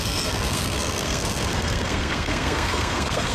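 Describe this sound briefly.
Steady rushing of river water.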